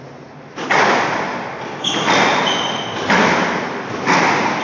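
A squash rally: sharp echoing smacks of the ball struck by rackets and hitting the court walls, about one a second, five or so in all. A few short shoe squeaks on the wooden court floor come about two seconds in.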